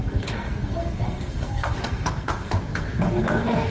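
Light, scattered applause from a small audience: many separate hand claps at an uneven pace, with a brief voice about three seconds in.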